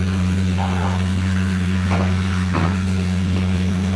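Water spraying steadily from a handheld shower head onto a dog in a bathtub, an even hiss over a steady low hum.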